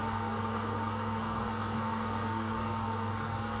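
Steady background hum and hiss with a few constant low tones, unchanging throughout and with no distinct events.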